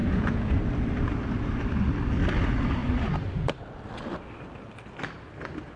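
Inline skate wheels rolling, a steady rumble with a low hum that stops about three seconds in, followed by a sharp click and a few lighter clicks.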